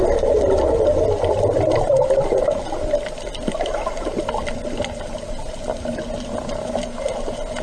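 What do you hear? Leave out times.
Underwater ambience heard through a camera's waterproof housing: a muffled steady hum with scattered faint clicks and crackles.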